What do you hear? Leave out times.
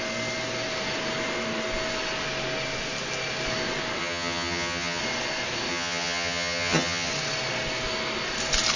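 Gray Shark vacuum running steadily with its brushroll on, sucking up a 'mermaid mix' mess-test spread of small debris. The debris rattles and crackles up the vacuum in repeated stretches, over a steady motor whine.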